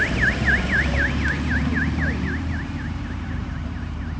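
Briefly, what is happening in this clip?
A passing vehicle sounding a fast yelping siren.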